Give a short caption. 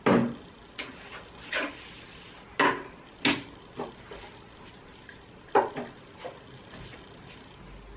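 Glass and ceramic ornaments, a vase, a perfume bottle and a candle jar among them, being picked up and set back down one after another on a nightstand top while it is dusted.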